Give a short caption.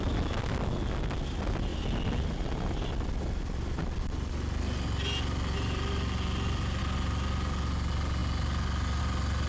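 A vehicle's engine droning steadily, heard from inside the cab while driving.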